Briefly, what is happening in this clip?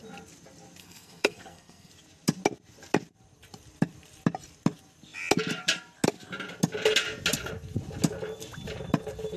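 Heavy meat cleaver chopping goat meat into small pieces on a wooden log chopping block: a series of sharp, irregular chops, some in quick pairs.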